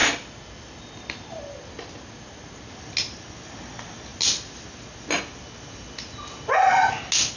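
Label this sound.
LEGO pieces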